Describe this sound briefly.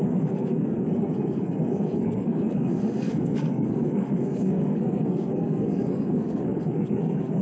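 Steady rumble of an Airbus A320's jet engines and rushing airflow, heard inside the passenger cabin as the airliner climbs after takeoff.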